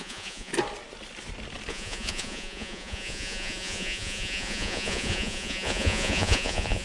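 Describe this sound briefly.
Mountain bike rolling along a sandy dirt trail, with tyre noise, rattling clicks from the bike and wind rumbling on the microphone.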